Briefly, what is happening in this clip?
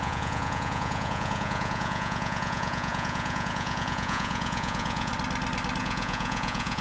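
2006 Yamaha XV17PC Warrior's 1670 cc V-twin idling steadily through aftermarket Bub exhaust pipes, just after being started.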